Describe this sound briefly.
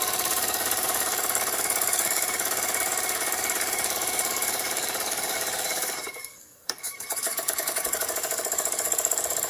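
Jensen 25GR toy steam engine running steadily under steam, its flywheel turning a small belt-driven generator.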